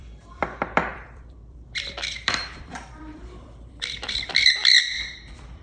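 A lightly sedated Nanday conure gives several short, harsh squawks, the loudest pair near the end. These are the occasional calls of a drowsy, numbed bird, which its keepers say is not in pain.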